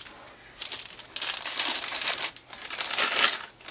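Clear plastic bag crinkling in repeated bursts as a camera lens is handled inside it and pulled out. The rustling starts about a second in.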